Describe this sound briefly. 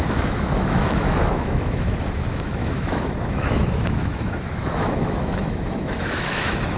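Wind rushing over the microphone of a skier's camera at speed.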